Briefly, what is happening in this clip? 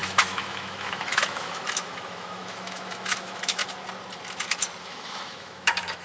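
Metal hand tools and sockets clinking irregularly against each other and the steel suspension parts while the upper ball joint nut is being fitted.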